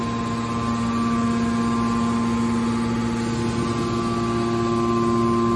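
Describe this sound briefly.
Hydraulic power unit of a scrap-metal baler running: electric motor and hydraulic pump giving a steady hum with several held tones.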